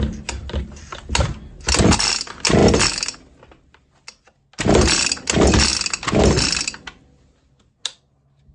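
Husqvarna 252RX brushcutter's two-stroke engine being cranked on its recoil starter: two runs of quick rope pulls with a pause between, and the engine does not catch. The owner puts this down to fuel not yet having been drawn through. A single click follows near the end.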